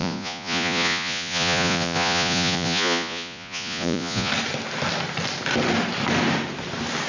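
A cardboard shipping box being handled and opened by hand: packing tape pulled and torn off, with the cardboard scraping and rustling in repeated noisy strokes and a few knocks as the box is moved.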